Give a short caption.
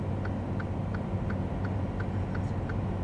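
Steady low drone of a truck's diesel engine and road noise heard from inside the cab on a long downhill grade.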